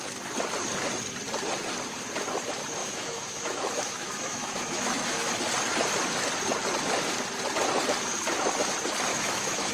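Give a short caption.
Horses wading through shallow river water, splashing irregularly, over a steady high-pitched whine.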